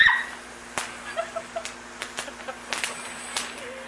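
Small ground fountain firework spraying sparks: a steady hiss broken by scattered sharp crackling pops at irregular intervals, after a brief loud burst at the very start.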